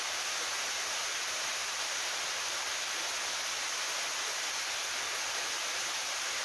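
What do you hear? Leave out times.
Small waterfall, a thin stream of water pouring down a steep granite rock face, giving a steady, even rushing hiss.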